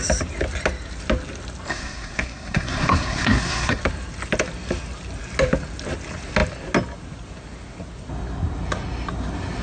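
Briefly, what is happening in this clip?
Metal spoon stirring and scraping browned ground beef and raw egg in a glass mixing bowl, with many sharp clinks of the spoon against the glass.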